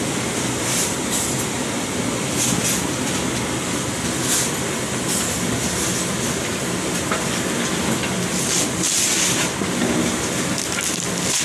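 Steady rushing of gas burners and frying oil, with scattered short clatters and scrapes as meat is stirred with a wooden paddle in a large aluminium pot.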